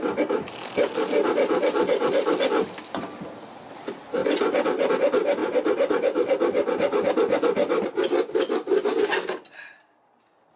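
Small hand hacksaw sawing through the metal refrigerant tubing of a mini-fridge compressor to cut the compressor free, in quick back-and-forth strokes. The sawing pauses for about a second and a half about three seconds in, resumes, and stops shortly before the end.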